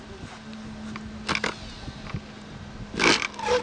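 Brief bursts from a handheld electric starter pressed against an RC model plane's glow engine, about twice, the engine not catching. It is suspected to be flooded. A faint steady hum runs underneath.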